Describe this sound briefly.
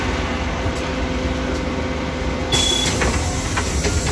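Interior of a moving trolleybus.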